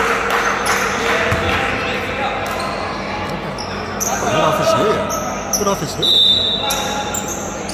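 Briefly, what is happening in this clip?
Basketball game in a large gymnasium: a ball bouncing on the hardwood court amid players' and spectators' voices, all echoing in the hall.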